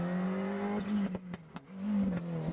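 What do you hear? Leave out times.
Rally car engines revving hard, climbing in pitch and dropping back again and again as they change gear, as cars including a BMW E30 M3 and a Ford Escort come through one after another.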